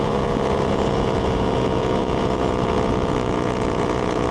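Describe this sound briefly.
Lifan 150cc air-cooled single-cylinder four-stroke pit bike engine running under way at a steady cruise.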